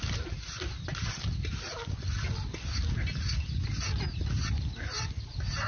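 A metal spoon scrapes and clicks against a metal pot as food is scooped out, over a steady low rumble. Near the end a chicken calls, twice, with drawn-out pitched notes.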